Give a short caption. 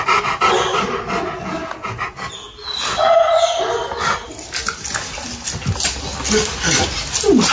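Rottweiler panting close to the microphone, a quick steady rhythm of breaths, with a couple of sharp clicks early on.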